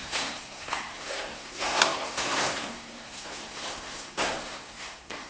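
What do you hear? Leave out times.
German shepherd searching over cluttered debris: claws clicking on a tiled floor and plastic sheeting crinkling and rustling under its paws, coming and going.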